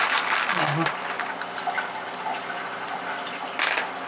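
Water squirted from a small squeeze bottle onto clay pebbles in a plastic tub, hissing for about the first second, then faint drips and small clicks of pebbles being moved by hand, with another short squirt near the end. A brief low voice sound comes about a second in.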